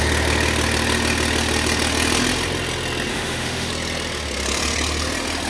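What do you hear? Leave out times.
Claas Xerion tractor engine running with its exhaust removed, open and loud.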